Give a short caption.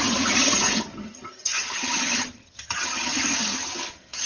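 Arofa handheld bidet sprayer spraying a hard jet of water into a toilet bowl: a steady hiss that stops briefly several times as the trigger is released and squeezed again.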